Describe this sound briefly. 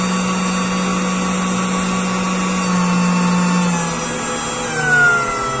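Arduino GRBL-controlled desktop CNC router at work: the spindle motor whines steadily while the stepper motors drive the axes. Their tones step and glide up and down in pitch as the head changes speed and direction.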